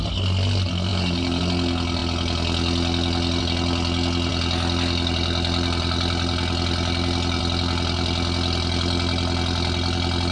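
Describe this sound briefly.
Straight-piped exhaust of a Volkswagen Jetta MK4's turbocharged 1.8T four-cylinder, running through a 3-inch downpipe. It starts up and idles steadily.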